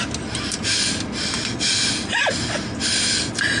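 Breathless, wheezing laughter: a string of gasping, breathy exhalations with one short squeaky vocal note about two and a half seconds in.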